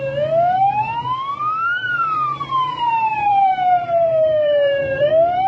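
Police siren in a slow wail, rising over about two seconds and falling over about three, then climbing again near the end, with a steady low hum beneath it.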